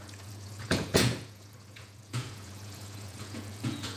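A few sharp knocks and clatters, the loudest two about a second in, as chopped carrots are added to a wok of liver and chicken gizzards simmering in sauce, over a steady low background of the simmering pan.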